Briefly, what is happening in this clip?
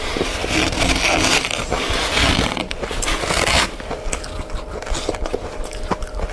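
Close-miked crunching of powdery ice topped with matcha powder as it is bitten and chewed, together with a metal spoon scraping through the ice in a glass bowl.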